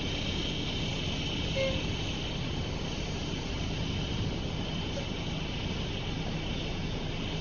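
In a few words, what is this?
bus engine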